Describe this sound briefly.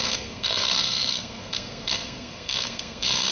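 Electric arc welding on steel tube.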